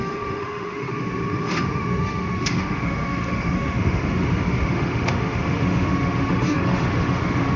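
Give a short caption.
John Deere 7R tractor's diesel engine running steadily at idle, with a few metal clinks as the PTO shaft is unhooked and set down.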